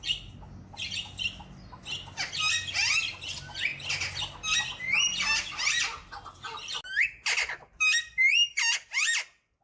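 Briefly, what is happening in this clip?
A pair of ring-necked parakeets calling together.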